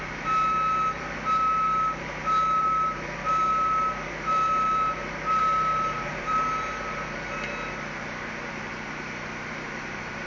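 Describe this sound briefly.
Motion alarm of an aerial work platform (boom lift) beeping over the steady hum of its engine while the basket moves, in three runs of beeps with short breaks between them.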